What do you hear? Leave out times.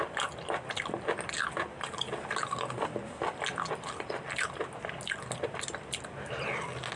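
Close-up eating: a person biting and chewing pieces of mutton in gravy, a dense, irregular run of small mouth clicks and smacks.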